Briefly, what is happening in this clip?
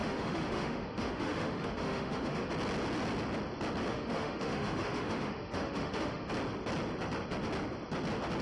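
Fireworks firing in a very loud, dense barrage of rapid bangs and crackles.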